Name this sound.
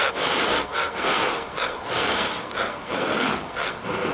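breath blowing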